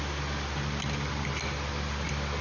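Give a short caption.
A few sharp metallic clicks and taps from the parts of a lever-action grease gun as its hose end is screwed into the gun head, over a steady low hum.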